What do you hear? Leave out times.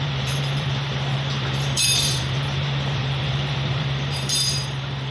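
Steady low hum and rushing noise of a running electrical appliance.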